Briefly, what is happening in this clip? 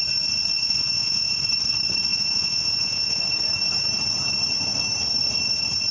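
A steady, high-pitched drone of insects, one unbroken tone holding without change, over a low background rumble.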